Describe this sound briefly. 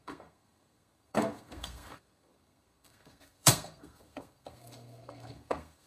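Singer Heavy Duty 4411 sewing machine stitching a patch onto a denim vest in a series of short runs with pauses between them as the fabric is repositioned.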